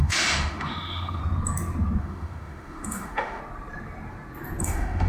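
Computer mouse clicks: one sharp, loud click about a third of a second in, then a few fainter clicks spread through the rest, over a low hum.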